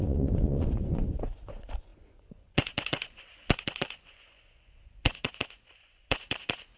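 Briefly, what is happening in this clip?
Beretta ARX-160 rifle firing rapid strings of shots, in groups of two to four with short pauses between them, each shot a sharp crack with a ringing tail.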